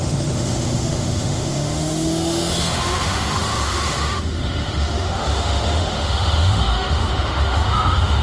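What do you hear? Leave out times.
Drag-race cars' engines revving hard and running at full throttle, with tire squeal from burnouts.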